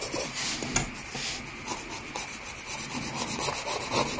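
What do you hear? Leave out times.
Wooden pencil scratching on notebook paper in quick, faint shading strokes.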